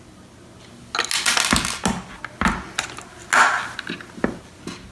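Clear plastic faucet knob being handled and pushed onto its cartridge stem on a chrome faucet body: a quick run of clicks and rattles starting about a second in, then a few separate sharp clicks, the loudest about three and a half seconds in.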